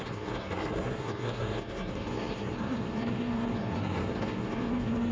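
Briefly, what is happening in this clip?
Off-road 4x4 engine running steadily under load while driving through shallow river water, with splashing.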